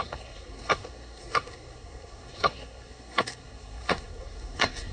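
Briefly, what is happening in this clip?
Chef's knife chopping a red bell pepper on a wooden cutting board.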